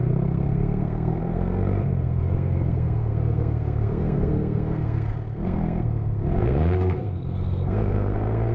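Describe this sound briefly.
Yamaha R15 V3's single-cylinder engine and exhaust, heard from the rider's seat, revving up and easing off several times as the bike pulls away and shifts up through the gears.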